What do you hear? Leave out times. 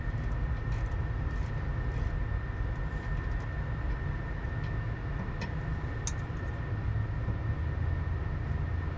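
Steady low rumble and hum of background machinery, with a few faint clicks of a wrench working a throttle-stop bolt on the carburetor linkage.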